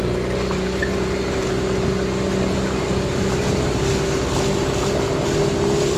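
Car engine running steadily under load while driving uphill, heard from inside the cabin as a low hum with road noise.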